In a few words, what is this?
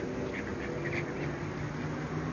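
duck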